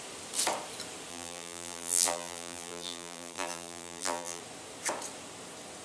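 A large knife chopping potatoes on a wooden cutting board: about seven separate, unevenly spaced chops, each the blade going through the potato and knocking on the board.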